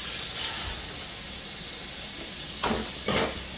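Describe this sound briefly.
Ground-beef slider patties sizzling steadily in grapeseed oil in a cast iron pot on medium-high heat.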